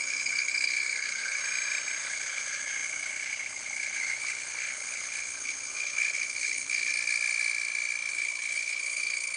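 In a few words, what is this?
reciprocating saw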